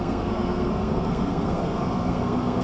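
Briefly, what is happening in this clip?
Güleryüz Cobra GD 272 city bus's diesel engine idling steadily.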